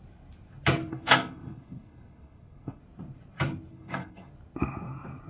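Sharp metallic clicks and scrapes of pliers gripping and twisting an easy-out screw extractor set in a brass steering-lock cylinder, working the lock loose from the steering head. About five separate clicks, the two loudest a little over half a second in.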